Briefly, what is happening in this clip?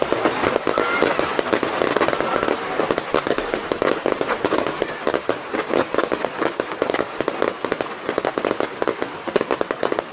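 An opening barrage of aerial fireworks.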